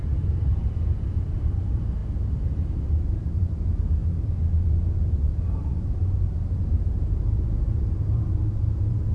inner yard window, Piazza Cornelia Romana, Trieste, Italy - saturday night
door squeak somewhere deep inside of the house
September 2013